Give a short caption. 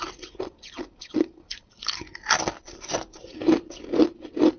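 Close-miked crunching of hard, clear ice being eaten.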